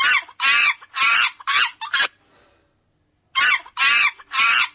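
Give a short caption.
Monkey calling in short, high-pitched chattering calls: three bouts of five or six calls each.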